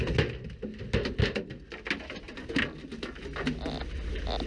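A freshly landed barracuda thrashing against the boat's deck and hull: a quick run of slaps and knocks for about two seconds, then scattered knocks.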